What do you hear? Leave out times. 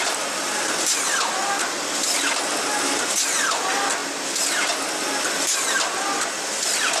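Steel bars clattering on a rolling mill's notched cooling bed as its mechanism steps them across.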